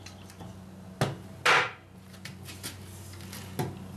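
Hammer blows on a 2x4 wood block set on top of an ABS pipe, driving a new seal into the hub of a Ford 2N tractor's brake drum. The blows come irregularly, about five of them, the heaviest a little under two seconds in.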